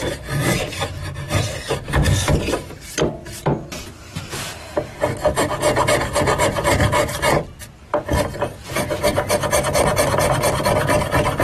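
Wood River low-angle block plane shaving white oak box sides and splines flush by hand: a run of short scraping strokes, sparse at first and then coming quickly one after another.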